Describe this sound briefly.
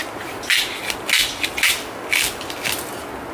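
Machete striking and shaving a long split strip of wood: sharp cracking strokes in irregular runs.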